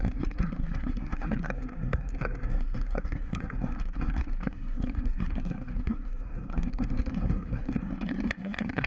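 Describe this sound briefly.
Mountain bike descending a rocky trail heard through an action camera: wind rumble on the microphone with constant rattling and knocks from the rough ground, ending in a run of loud knocks as the camera is jolted out of place in a rock garden.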